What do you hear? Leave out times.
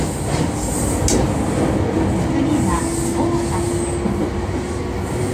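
E233-3000 series electric train gathering speed: its traction motor whine rises steadily in pitch over running noise.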